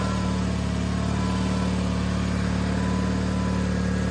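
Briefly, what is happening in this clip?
John Deere 420 garden tractor's engine running at a steady idle after its starter was replaced.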